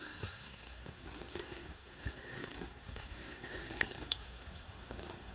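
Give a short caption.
A domestic cat purring steadily, a pulsing low rumble close to the microphone: a contented, happy cat.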